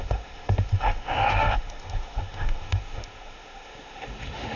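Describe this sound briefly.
Scuba diver's breathing heard underwater.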